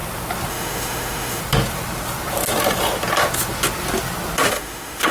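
Hands working paper and cardstock while gluing down a photo mat: a sharp tap about one and a half seconds in, then a string of lighter taps and paper clicks.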